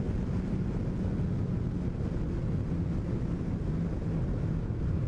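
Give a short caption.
2005 Kawasaki ZX12R's inline-four engine running steadily at cruising speed, with wind rush over the microphone.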